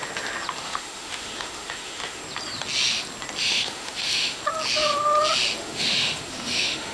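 Hens pecking at yogurt in a small plastic dish, with sharp tapping clicks, and one hen giving a short, level-pitched call about four and a half seconds in. From about two and a half seconds in, a regular scuffing, about one and a half a second, runs alongside.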